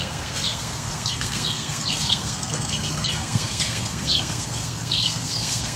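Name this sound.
bird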